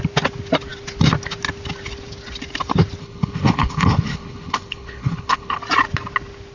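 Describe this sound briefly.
Small metal hardware being handled on a table: screws and nuts clinking in a metal tin, with scattered clicks and a few sharper knocks as a drilled panel is picked up and moved. A faint steady hum lies underneath.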